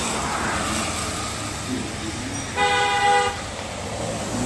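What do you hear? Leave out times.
Street traffic going by.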